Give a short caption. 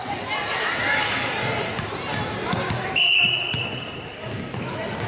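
Indoor youth basketball game sounds: voices across the gym and a basketball dribbling on the hardwood floor.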